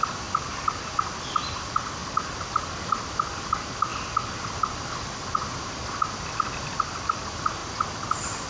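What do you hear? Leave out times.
Woodland wildlife.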